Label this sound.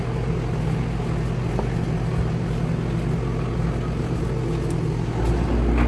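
motor hum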